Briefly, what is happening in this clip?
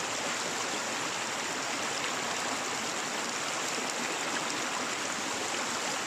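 Stream water running steadily, an even rushing that does not change.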